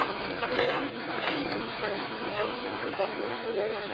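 Steady rush of running water, loud and unbroken, with faint voices under it.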